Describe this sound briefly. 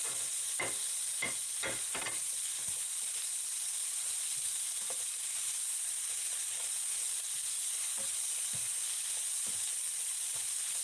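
Stir-fried vegetables sizzling in oil in a pan with a steady hiss, while a spatula stirs and scrapes them.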